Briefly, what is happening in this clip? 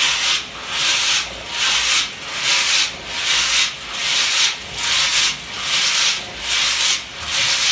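Tea leaves tumbling inside the rotating stainless-steel drum of an electric tea fixing (roasting) machine.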